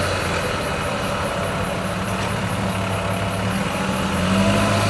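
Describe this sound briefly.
Land Rover Discovery 1's 300Tdi four-cylinder turbo-diesel running at low revs while rock crawling.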